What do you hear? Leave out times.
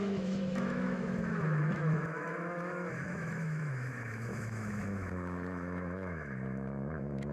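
Rally car engines driven hard through a bend one after another, first a Ford Escort Mk1, later a Peugeot 106 and a Citroën C2. Each engine's pitch climbs under full throttle and drops sharply on lifts and downshifts. The sound changes abruptly several times as one car gives way to the next.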